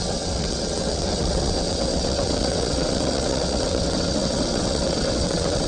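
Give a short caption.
Motor of a flexible-shaft drain-cleaning machine running steadily, with a thin high whine, while its cable works in a clogged urinal drain.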